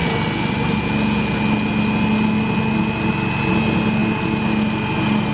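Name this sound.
polisher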